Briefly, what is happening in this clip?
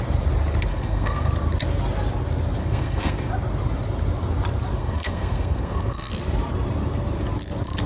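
Spinning reel and rod being handled: two sharp clicks.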